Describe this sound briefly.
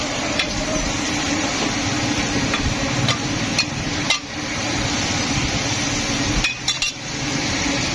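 Sliced onions sizzling steadily in ghee on a large flat tawa griddle, over a steady low hum, with a flat metal scraper scraping the hot griddle and clicking against it a few times.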